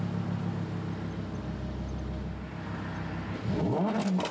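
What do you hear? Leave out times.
Lamborghini Huracán LP610-4's 5.2-litre V10 with the optional racing exhaust, idling and blipped to short revs in Strada mode, in which the exhaust bypass valve opens only above 4,200 rpm.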